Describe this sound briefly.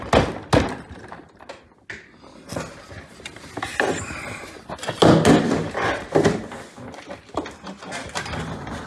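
Knocks and clacks of wood and metal from handling a Chinese leather shoe patcher and its tight-fitting wooden table.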